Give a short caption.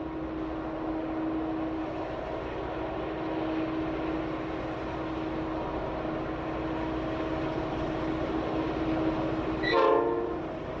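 Two diesel-electric freight locomotives working hard up a steep grade, their engines a steady drone that grows louder as the train draws near.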